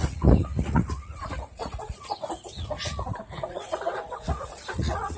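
Hens and a rooster clucking and squawking in short calls as they are chased, over low thumps and rumble from the handheld phone being jostled. The thumps are loudest about half a second in and again near the end.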